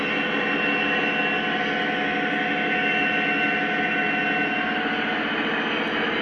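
O-scale model autorack freight cars rolling past on model track: a steady rolling rumble with a fast, even clatter from the wheels, over a steady hum.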